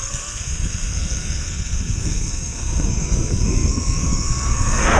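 Zip line trolley pulleys whining along the steel cable, the whine rising steadily in pitch as the rider picks up speed and levelling off near the end. Wind rushes over the microphone throughout and swells sharply about five seconds in.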